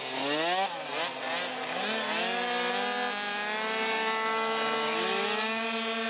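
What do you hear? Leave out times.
Several racing scooters running around a circuit, their engines buzzing at high revs.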